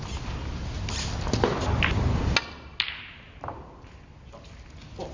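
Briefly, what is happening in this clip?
Several sharp, separate clicks of snooker balls, cue tip on cue ball and ball on ball, over the low hum of a quiet arena.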